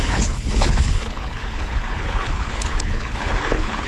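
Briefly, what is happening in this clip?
Mountain bike being ridden on a dirt and rock trail.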